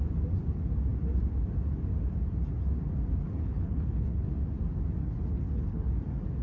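Steady low rumble of cabin noise inside an Airbus A321neo airliner, even and unchanging.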